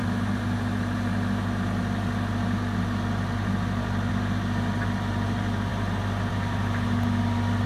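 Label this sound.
telehandler engine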